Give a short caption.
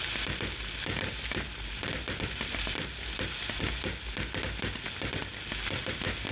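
Fireworks display at close range: a rapid, irregular run of sharp bangs and cracks from bursting shells and comets, over a hiss from ground fountains spraying sparks. The hiss swells and fades a few times while the bangs go on throughout.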